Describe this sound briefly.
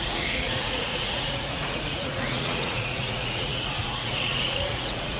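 Electric 2wd M-chassis RC cars with 21.5-turn brushless motors racing on an asphalt track. Their motors and gears make a steady high whine that rises and falls as the cars pass, over a wash of tyre and outdoor noise.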